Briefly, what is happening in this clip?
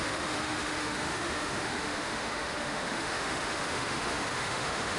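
E-Flite Splendor electric RC plane in flight, heard from its onboard camera: a loud rush of wind over the microphone with the steady whine of the brushless motor and propeller. The whine steps up and down slightly in pitch a few times.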